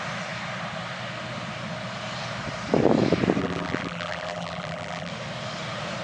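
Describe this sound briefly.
Case IH Axial-Flow 2577 combine running while harvesting corn.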